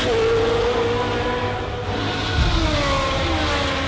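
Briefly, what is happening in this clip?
Racing car engine at high revs, its pitch climbing and dropping as it accelerates and shifts.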